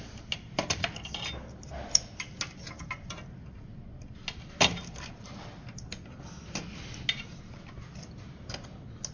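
Irregular small metallic clicks and scrapes as a flat screwdriver and fingers pry faston spade connectors off an espresso machine's main on-off switch, with one sharper click about four and a half seconds in.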